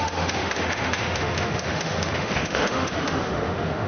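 An irregular run of sharp clicks, roughly five a second, over the steady low hum of a large ice-rink hall.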